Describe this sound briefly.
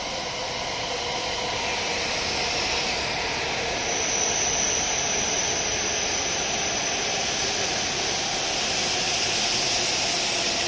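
W7 series Shinkansen train pulling in along the platform and slowing. Its running noise builds as it nears.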